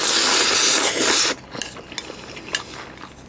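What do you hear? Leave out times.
Close-miked eating of spicy chewy instant jjolmyeon noodles.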